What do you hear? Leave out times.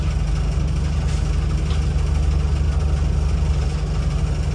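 Diesel train engine idling with a steady low hum.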